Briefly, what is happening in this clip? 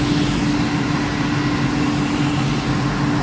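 Tire pyrolysis plant machinery running.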